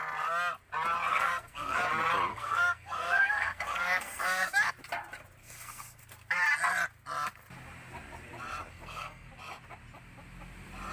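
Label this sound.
goose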